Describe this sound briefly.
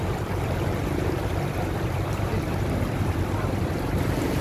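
Floodwater rushing across a road, with a small motorbike engine running underneath.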